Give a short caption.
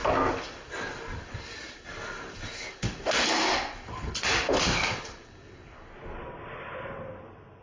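A series of loud bangs and thumps from a scuffle.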